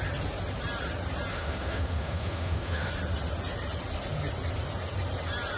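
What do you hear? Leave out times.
Steady high-pitched drone of insects, unbroken throughout, over a low background rumble.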